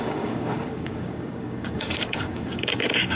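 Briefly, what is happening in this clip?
Scattered small clicks, taps and scratches of fingers and fingernails handling a small spray bottle held close to the microphone.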